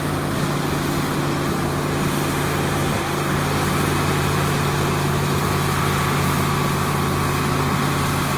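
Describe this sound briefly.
Steady drone of farm machinery engines at working speed.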